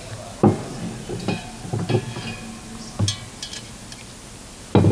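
Insulated water bottles being set down on a wooden podium near the microphone: two sharp knocks, one about half a second in and one near the end, with small clinks and rattles between.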